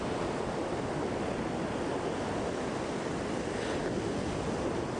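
Ocean surf breaking and washing up a sandy beach: a steady, even rush of waves.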